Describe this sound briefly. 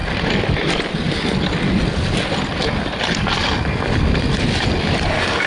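Trek mountain bike descending a forest trail: tyres rolling over dirt and leaves, with frequent short rattles and knocks from the bike as it goes over bumps.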